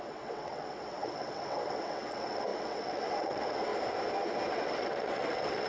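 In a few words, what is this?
freight train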